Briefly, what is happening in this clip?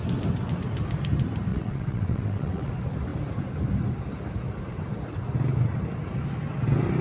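Distant airliner's jet engines rumbling low and steady at takeoff power during the takeoff roll.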